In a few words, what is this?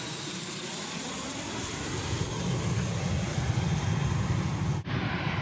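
jet aircraft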